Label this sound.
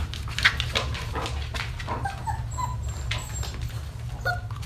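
puppy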